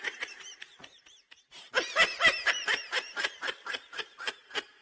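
A person laughing in quick, high-pitched bursts.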